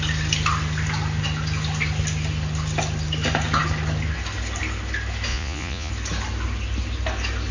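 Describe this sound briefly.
Reef aquarium's water system running: water dripping and trickling over a steady low hum.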